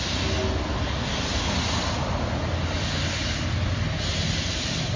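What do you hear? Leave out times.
LMS Princess Royal class steam locomotive 6201 Princess Elizabeth working slowly.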